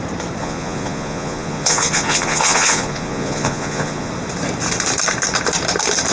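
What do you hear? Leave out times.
Trading-card pack wrapper crinkling and cards being handled, in three bouts of quick crackling.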